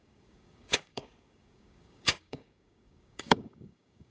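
Compound bow shot three times, each release snap followed a fraction of a second later by the arrow striking an archery block target; the third hit lands with a heavier thud.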